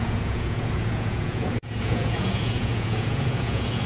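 Steady background room noise with a low hum, no speech. It cuts out for an instant a little under two seconds in, then carries on.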